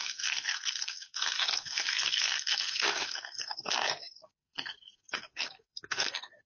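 Crinkling and tearing of a Donruss Optic trading-card pack wrapper being opened and handled, dense for about four and a half seconds, then a few scattered crackles.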